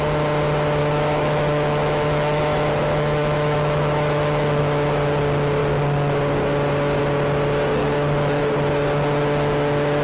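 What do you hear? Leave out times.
Electric motor and propeller of a HobbyKing SkyEye FPV plane, picked up by the onboard camera's microphone: a loud, steady drone that holds at cruise throttle.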